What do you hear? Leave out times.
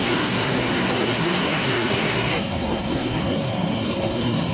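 Loud, steady aircraft engine noise across several spliced clips.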